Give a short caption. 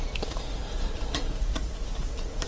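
Football trading cards being flipped through by hand: a few light, scattered clicks of card edges snapping past each other.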